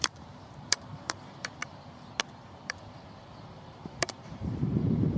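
Field hockey stick striking the ball: several sharp clacks at uneven intervals. A low rumble comes in near the end.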